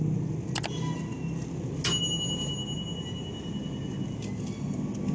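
Steady low vehicle rumble, with a couple of faint clicks about half a second in and a single sharp metallic clink about one and a half seconds in that rings on with clear tones for about two seconds. All sound cuts off abruptly near the end.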